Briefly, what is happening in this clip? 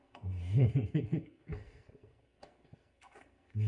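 A man's wordless vocal sounds.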